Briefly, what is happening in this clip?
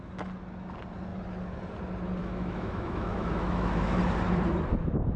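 Heavy truck coming down the road and passing close by.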